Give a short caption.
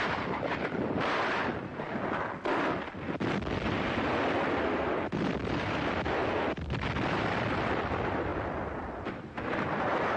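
Battle sounds of gunfire and artillery explosions: a dense, continuous noise broken by many sharp shots and blasts.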